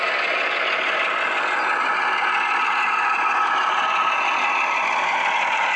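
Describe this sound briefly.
Class 08 diesel shunter engine sound from an ESU LokSound decoder sound file, played through a model locomotive's small onboard speaker as the loco works a train of wagons, with almost no bass. It grows louder as the loco approaches.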